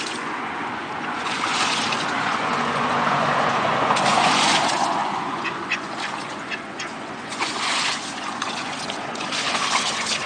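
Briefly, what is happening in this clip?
Domestic ducks quacking in bursts.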